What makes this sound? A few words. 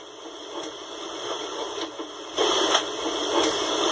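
static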